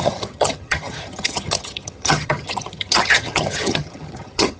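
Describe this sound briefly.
Hands squeezing and kneading glossy slime in a bowl: wet squelching with many sharp sticky pops and crackles.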